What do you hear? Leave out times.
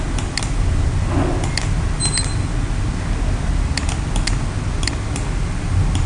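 Computer mouse clicking repeatedly while selecting items on screen.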